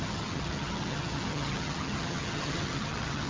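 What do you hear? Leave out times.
Steady rush of heavy surf on a rough sea, mixed with wind rumbling on the microphone, unbroken throughout.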